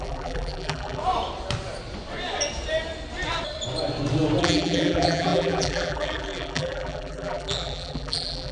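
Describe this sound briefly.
A basketball bouncing on a hardwood gym floor during play, with many indistinct voices echoing in a large gymnasium.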